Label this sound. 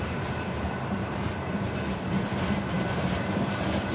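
freight train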